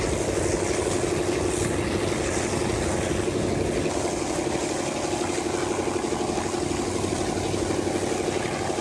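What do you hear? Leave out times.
TCDD DE 24000 diesel-electric locomotive's engine running steadily under power, heard from a coach window further back in the train, as a constant hum over a steady rush of running noise.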